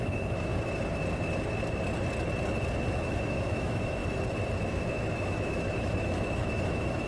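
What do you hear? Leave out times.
English Electric Class 20 diesel locomotive with its turbocharged engine running, a steady high whistle over the engine note, in passages broken by abrupt cuts.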